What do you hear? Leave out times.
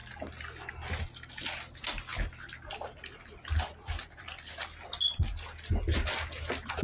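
Four-week-old American Bully puppies eating soft wet puppy mush from a foil pan, their first solid food: a continuous run of irregular wet lapping, slurping and smacking clicks.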